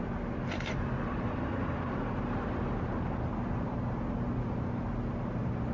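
Steady low mechanical hum of running machinery, with a short, sharp high-pitched clink about half a second in.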